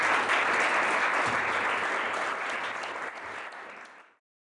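Audience applauding, starting loud and tailing off gradually, then cut off abruptly a little over four seconds in.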